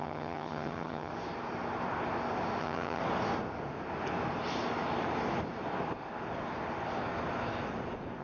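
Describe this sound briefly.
Jet engines of a Boeing 767-300 airliner landing and rolling out on the runway.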